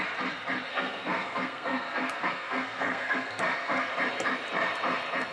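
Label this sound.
model train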